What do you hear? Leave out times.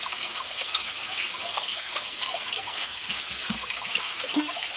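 Shallow forest stream trickling steadily over rocks, with the small splashes of rice being washed by hand.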